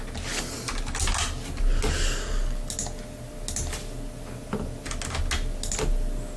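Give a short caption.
Typing on a computer keyboard.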